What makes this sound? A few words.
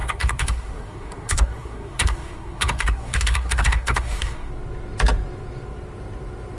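keyboard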